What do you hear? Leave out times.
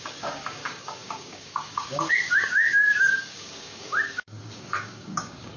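African grey parrot whistling: a short rising whistle, a run of quick clicking notes.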